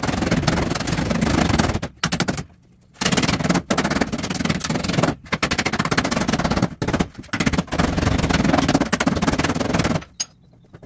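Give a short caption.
Scattered sharp knocks from hand work on a wooden chicken-tractor frame.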